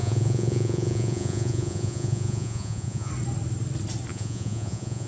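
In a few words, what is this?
engine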